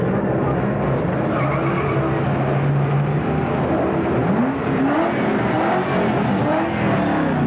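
Drift cars' engines running as they roll past slowly, then revving up and down over and over from about four and a half seconds in.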